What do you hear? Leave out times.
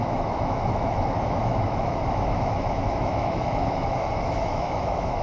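Kawasaki Sifang T251 metro train running through a tunnel, heard from inside the leading car: a steady rumble of wheels on rail.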